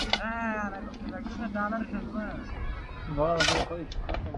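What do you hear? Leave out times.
A shovel scraping into dry, loose soil and tipping it into a metal wheelbarrow, a few short scraping strokes.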